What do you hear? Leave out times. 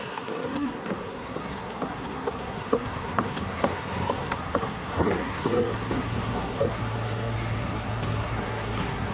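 Motor vehicles passing close by on a road.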